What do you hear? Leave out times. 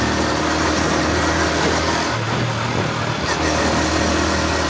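Honda Super Cub C125 single-cylinder engine and exhaust under way, the pitch climbing and dropping back several times as the bike accelerates and shifts up through its gears.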